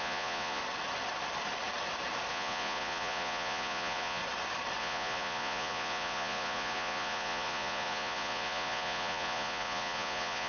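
Propane torch flame burning with a steady hiss, heating a steel screwdriver tip until it is non-magnetic for hardening.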